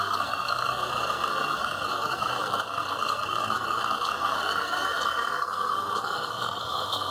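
Scale RC Scania tractor unit's sound module playing a diesel truck engine running steadily at low revs as the model truck creeps along with its tipper trailer.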